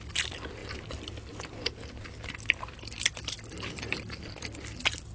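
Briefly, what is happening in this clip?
Close-miked eating: chewing and crunching of raw leafy greens and grilled fish with rice, with many irregular sharp mouth clicks and crunches.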